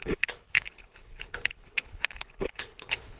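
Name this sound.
wheel brace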